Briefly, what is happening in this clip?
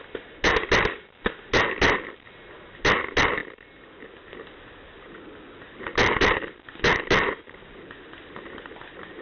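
Brass Eagle Stingray paintball marker firing rapidly.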